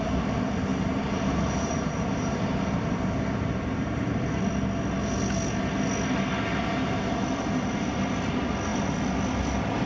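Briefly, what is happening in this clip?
Lockheed C-130H Hercules's four Allison T56 turboprop engines running steadily, with the propellers turning: an even drone with a thin high whine above it.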